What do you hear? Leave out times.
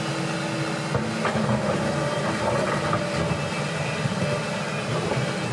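Hitachi compact excavator working: its diesel engine runs steadily with a shifting hydraulic whine as the boom and bucket move, and short knocks from the bucket and linkage come now and then.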